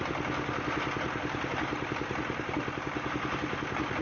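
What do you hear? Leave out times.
Single-cylinder stationary diesel engine running steadily under load, driving a circular saw blade that rips coconut-trunk planks on a mobile sawmill.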